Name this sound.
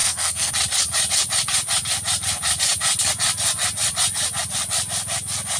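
hand saw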